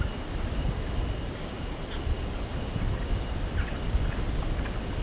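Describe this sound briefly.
Night insect chorus of crickets.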